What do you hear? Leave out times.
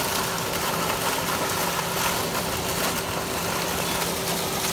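Garden fountain splashing steadily, over a constant low hum.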